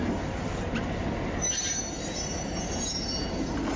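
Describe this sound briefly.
Irish A class diesel-electric locomotive A39 passing slowly at close range, its engine and running gear making a steady low rumble.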